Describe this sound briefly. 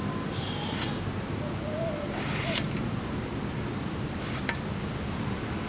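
Eggplant being cut on a fixed blade set in a wooden block, with the pieces dropped into an aluminium pot.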